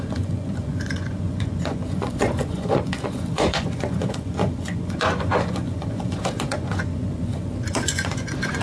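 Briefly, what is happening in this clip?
Scattered small clicks and snaps of a Tesla Model S plastic door sill plate being pried and cut free of its glue with a plastic pry tool and a knife.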